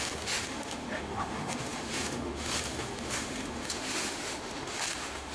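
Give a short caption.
Footsteps crunching through dry undergrowth and leaf litter, with irregular crackles and snaps.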